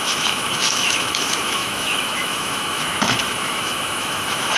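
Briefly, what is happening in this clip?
Firewood logs knocking as they are dropped onto a pile.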